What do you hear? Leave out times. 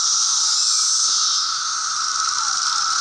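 Chorus of Brood II 17-year periodical cicadas: a steady droning hum with repeated short downward-sliding calls over it and a higher hissing buzz.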